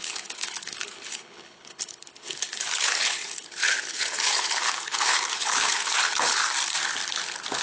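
Plastic film wrapper and foil packet crinkling and rustling as rolled puff pastry dough is unwrapped and unrolled by hand, with a brief pause about one and a half seconds in.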